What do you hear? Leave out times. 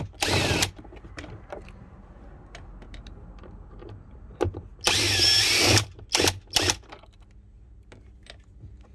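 Power drill with a Torx T30 bit backing out four bracket bolts.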